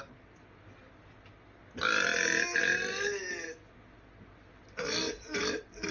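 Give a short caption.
A young man burping.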